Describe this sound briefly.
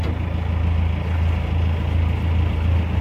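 Narrowboat engine running steadily as the boat moves slowly forward, with a low, even hum.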